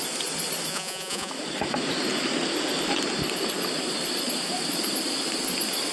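Steady rushing background of a riverside at night with a steady high-pitched trill over it, while a wood campfire grilling skewered fish gives scattered faint crackles. Two sharp clicks come close together about one and a half seconds in.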